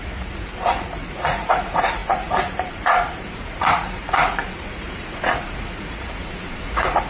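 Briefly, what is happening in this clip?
Kitchen knife chopping on a plastic cutting board: irregular sharp knocks of the blade hitting the board.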